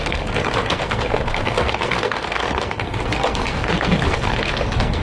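Metal cocktail shaker being shaken hard, its contents rattling in a fast, steady clatter.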